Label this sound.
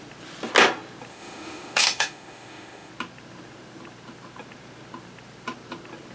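sewing machine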